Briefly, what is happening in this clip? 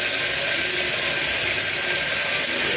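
Chopped onions, tomatoes and curry leaves sizzling in hot oil in an aluminium pressure cooker.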